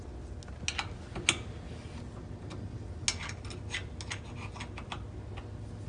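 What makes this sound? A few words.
Allen key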